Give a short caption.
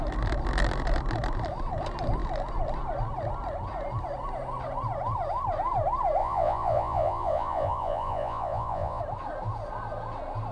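Police car siren in a fast yelp.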